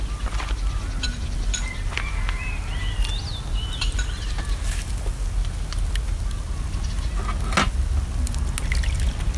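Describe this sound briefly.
Tomatoes being washed and set into a stainless steel colander: water dripping and light sloshing, with sharp knocks of fruit against metal.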